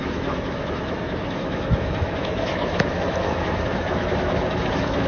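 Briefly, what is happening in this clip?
Yanmar inboard marine diesel engine running steadily.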